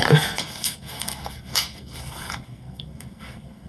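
A paper sticker sheet being handled and a small sticker peeled off it and pressed onto a planner page: a few light, sharp clicks and rustles of paper in the first two seconds.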